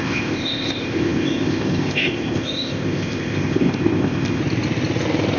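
Steady low drone of a small engine running, with a sharp metal click about two seconds in as the fork and spoon touch the cast-iron cake mould.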